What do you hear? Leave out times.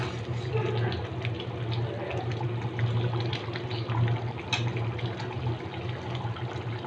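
Pigeon curry bubbling in a metal wok over a gas burner, with a metal spatula scraping and clicking against the pan as it is stirred.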